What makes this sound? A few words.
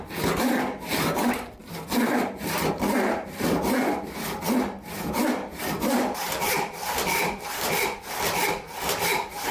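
hand saw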